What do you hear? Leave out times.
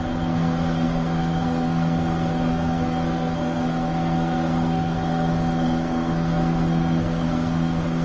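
1957 Schlieren single-speed traction elevator car travelling in its shaft: a loud, steady hum with several held tones that does not change throughout.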